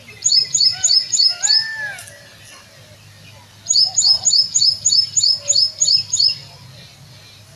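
A bird chirping in two quick runs of short high notes, about four or five a second, the second run, about three and a half seconds in, longer than the first.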